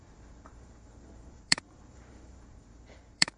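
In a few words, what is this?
computer mouse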